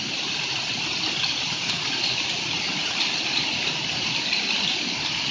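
Steady high-pitched chirring of an outdoor insect chorus, with faint scattered clicks of Rubik's cubes being turned.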